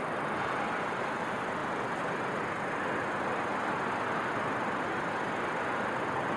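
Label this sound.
traffic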